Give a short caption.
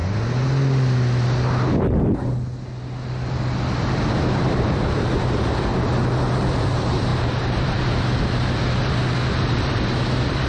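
Single-engine aerobatic propeller plane in flight.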